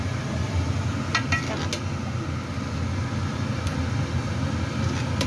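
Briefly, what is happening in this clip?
Steady low mechanical rumble.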